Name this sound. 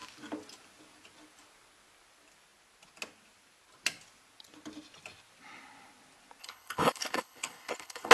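pliers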